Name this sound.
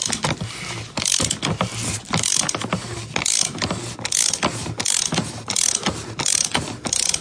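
ratchet wrench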